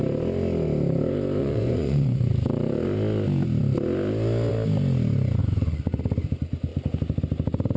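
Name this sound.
motorcycle engine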